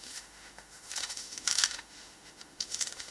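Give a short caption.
Hands handling a homemade leather finger protector: faint scratchy rustling.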